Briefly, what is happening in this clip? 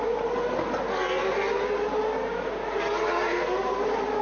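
A1GP single-seater race cars' engines revving, several at once, the pitch rising and dropping back again and again as they accelerate and change gear.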